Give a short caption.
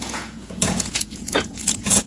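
Plastic candy-bar wrapper crinkling and tearing as a chocolate stick is unwrapped.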